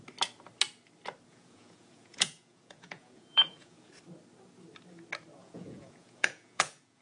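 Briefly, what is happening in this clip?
Irregular plastic clicks and knocks as the Byron Sentry wireless doorbell's chime unit is handled: its back cover is taken off and C batteries are pushed into the battery compartment.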